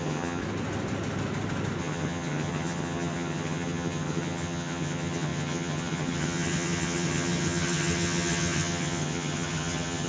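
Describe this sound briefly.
CC 203 diesel-electric locomotive's engine running with a steady low hum as it hauls a passenger train slowly in, its wheels rolling on the rails. Stretches of high hiss come and go.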